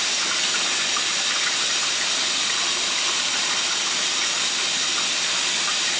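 Loud, steady hiss.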